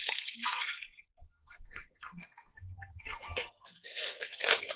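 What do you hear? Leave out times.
Crinkly plastic wrapper of a honey bun being worked open by hand, crackling in fits and starts.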